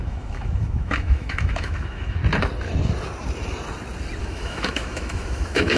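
Skateboards on the skatepark's concrete, with several sharp clacks of boards hitting the ground, the loudest near the end, over a low steady rumble.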